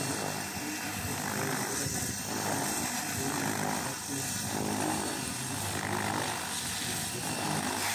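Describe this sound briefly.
Specter NME radio-controlled model helicopter flying.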